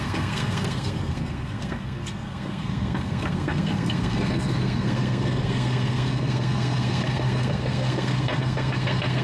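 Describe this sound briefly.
Caterpillar D10N bulldozer and 631E wheel tractor-scrapers running at work.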